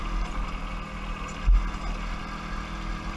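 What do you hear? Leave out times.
John Deere 1023E compact tractor's three-cylinder diesel engine running as the tractor drives.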